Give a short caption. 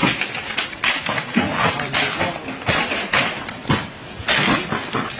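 Woven bamboo fencing being wrenched down and broken.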